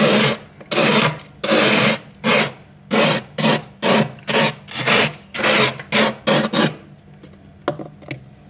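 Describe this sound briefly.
Thick freezer frost being scraped off the freezer wall with a small hand tool.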